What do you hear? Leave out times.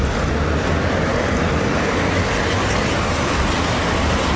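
Steady road traffic noise from cars on the road alongside.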